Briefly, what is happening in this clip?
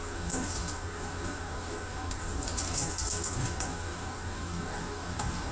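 Typing on a computer keyboard: irregular bursts of key clicks, over a steady background hum.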